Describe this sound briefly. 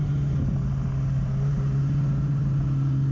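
Sport motorcycle engine heard close to its exhaust silencer.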